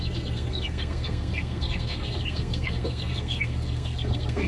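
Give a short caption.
A flock of young chickens cheeping and clucking, with many short, high calls scattered throughout and a few quick rising-and-falling call series. A steady low hum runs underneath.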